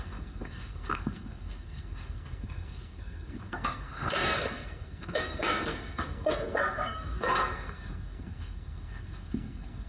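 Scuffs, knocks and rustles of a person getting down onto a rubber gym mat and setting his feet on a weight bench, a few separate sounds with the loudest about four seconds in.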